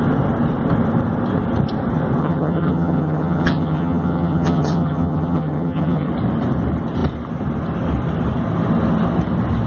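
Steady road and engine noise heard inside a moving car's cabin, with a few faint clicks about three and a half and four and a half seconds in.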